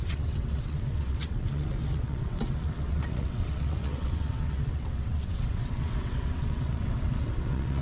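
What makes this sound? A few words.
cleaver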